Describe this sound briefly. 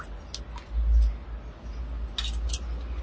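Live spiny lobsters handled in a steel basin of water.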